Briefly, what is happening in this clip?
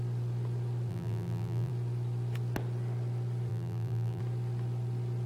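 Steady low hum of running aquarium equipment.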